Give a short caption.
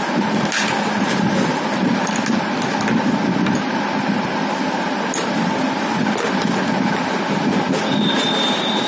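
Handling noise from a plastic full-face helmet being taken apart, with scattered clicks and rubbing of the shell and its fitted padded liner over a steady background hum.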